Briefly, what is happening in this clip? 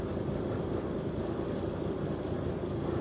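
Mercedes-Benz O345G articulated city bus's diesel engine idling steadily while the bus stands still.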